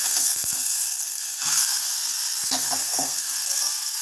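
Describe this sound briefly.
Mutton in a thick white gravy sizzling in a hot karahi while a metal spoon stirs and scrapes the pan.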